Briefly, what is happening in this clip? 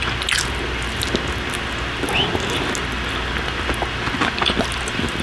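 Close-miked biting and chewing of sauced Korean fried chicken wings: irregular crunches and wet mouth clicks.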